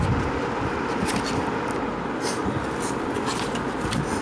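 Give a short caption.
Steady background hum with kittens scrabbling and rustling against a paper gift bag: scattered light clicks and rustles.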